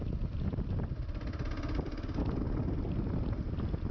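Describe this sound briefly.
Wind buffeting the microphone over the Kawasaki KLR 650's single-cylinder engine running steadily under way.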